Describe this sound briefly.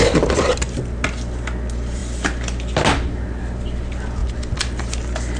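Trading card packaging and cards being handled on a desk: faint scattered clicks and rustles.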